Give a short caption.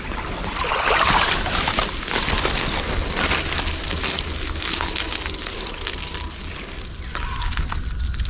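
Rustling of dry grass and nylon netting as hoop nets and rope are handled, with a few sharp knocks.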